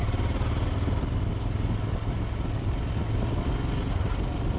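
Royal Enfield Himalayan's 411 cc air-cooled single-cylinder engine running steadily as the motorcycle is ridden at low speed.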